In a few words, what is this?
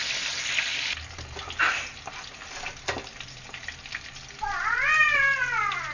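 frying oil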